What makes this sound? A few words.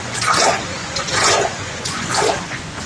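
hand milking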